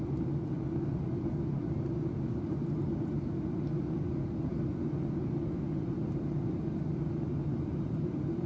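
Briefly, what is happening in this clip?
Steady cabin noise inside a Boeing 737-700 in flight, heard from a forward window seat: an even rush with a constant low hum that does not change.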